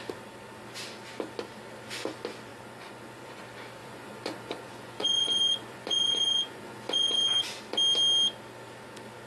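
Piezo buzzer on an Arduino IR receiver board beeping four times, each a steady high-pitched tone about half a second long, sounding in response to commands sent by infrared from a second Arduino. Small tactile pushbuttons on the transmitter board click sharply as they are pressed, with a click just before each beep.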